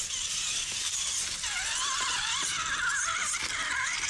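Axial Capra UTB18 RC crawler's electric motor and gears whining, the pitch rising and falling with the throttle from about halfway through, over the crunch of its tyres on dry leaves and sticks.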